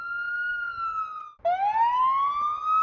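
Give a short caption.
Fire vehicle siren wailing. Each cycle sweeps up quickly.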